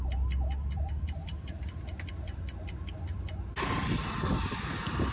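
A Mercedes-Benz's turn-signal indicator ticks rapidly and evenly in the cabin over low road rumble as the car pulls over. About three and a half seconds in it gives way to wind buffeting the microphone.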